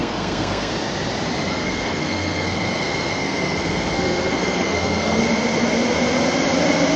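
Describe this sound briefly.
Ma On Shan Line 8-car electric train pulling away from the platform.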